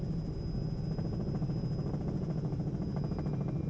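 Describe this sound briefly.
Robinson R66 helicopter in flight: its turbine engine and rotor run steadily, a dense low drone with a thin, steady high whine over it.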